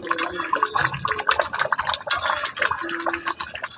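Thick chicken gravy simmering in a wide metal kadai, bubbling with many irregular small pops, as a spatula stirs through it.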